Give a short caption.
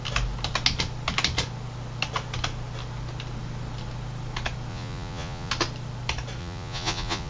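Typing on a computer keyboard: quick runs of keystrokes broken by short pauses, over a steady low hum.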